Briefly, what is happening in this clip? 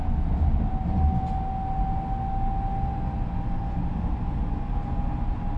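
Tokyo Metro 10000 series electric train running at speed, heard from inside the car: the whine of its Mitsubishi IGBT inverter and traction motors holds one steady note that slowly rises in pitch as the train gathers speed, over a deep rumble of wheels on rail.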